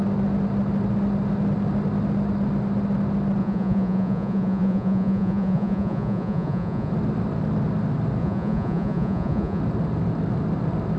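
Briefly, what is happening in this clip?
A Spitfire's V12 piston engine heard from inside the cockpit, a loud steady drone through the approach and landing.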